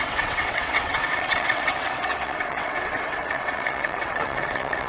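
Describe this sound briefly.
16mm-scale garden railway locomotive running along the track, hauling skip wagons; a steady mechanical hum with small clicks.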